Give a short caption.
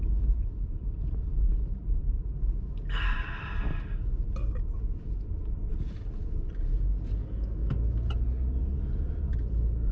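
Low, steady road and engine rumble inside a moving car's cabin.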